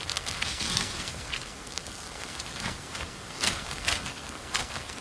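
Rustling and crackling in dry shrubby bog vegetation over a steady outdoor hiss, with a few sharper rustles about three and a half to four and a half seconds in.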